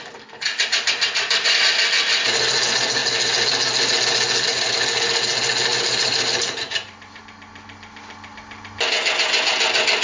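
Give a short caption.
Wood lathe running, with a gouge cutting a spinning resin-and-burl hybrid blank.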